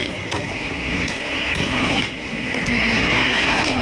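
Meat cleaver chopping roast suckling pig on a thick round wooden chopping block: about six sharp chops, unevenly spaced, roughly two a second.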